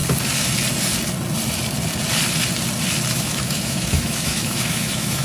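Rice vermicelli sizzling in a hot iron wok as it is stirred and tossed with a silicone spatula: a steady frying hiss. This is the final sear over medium-high heat.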